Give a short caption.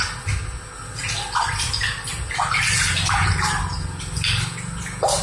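Hands splashing and rubbing in water in a stainless steel pot, in irregular swishes, as a dried hand pack is washed off.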